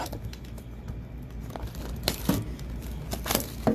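Packaging of a hockey card tin torn and crinkled open by hand, with a few sharp crackles.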